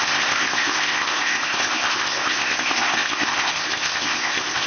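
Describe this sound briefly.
Steady trickling, splashing stream water, with no birdsong over it.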